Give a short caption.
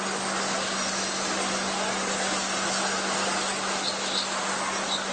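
Radio-controlled touring cars racing on an asphalt track: a steady high hiss and whine of small motors and tyres, with brief rising and falling sweeps as cars pass, over a steady low hum.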